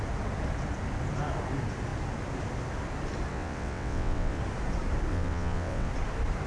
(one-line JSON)
{"title": "R. Direita, Angra do Heroísmo, Portugal - Jardim Duque da Terceira", "date": "2019-11-08 09:56:00", "description": "These recordings are part of the Linschoten Workshop, a work done with the students of the Francisco Drummond school of eighth year.\nA sound landscape workshop with which a mapping has been made walking the city of Angra do Heroísmo, a world heritage site, through the Linschoten map, a map of the XVi century, which draws the Renaissance city. With the field recordings an experimental concert of sound landscapes was held for the commemorations of UNESCO. 2019. The tour visits the city center of Angra. Jardim Duque da Terceira, Praça Velha, Rua Direita, Rua São João, Alfandega, Prainha, Clube Náutico, Igreja da Sé, Igreja dos Sinos, Praça Alto das Covas, Mercado do Duque de Bragança-Peixeria.\nRecorded with Zoom Hn4pro.\n*The garden workers talking.", "latitude": "38.66", "longitude": "-27.22", "altitude": "28", "timezone": "Atlantic/Azores"}